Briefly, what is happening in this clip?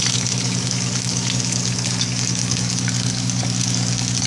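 Eggs frying in bacon grease in a skillet: a steady sizzle with scattered small pops and crackles, over a steady low hum.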